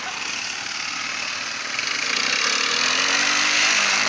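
ATV engine revving and getting louder as the four-wheeler drives through shallow muddy water near the microphone, its tyres throwing up spray. It is loudest about three and a half seconds in.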